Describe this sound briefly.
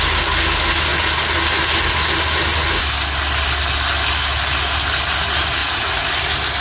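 Yellow jack fillets frying in oil in a pan on an electric coil stove: a steady, weak sizzle, because the stovetop at max heat isn't getting the pan hot enough.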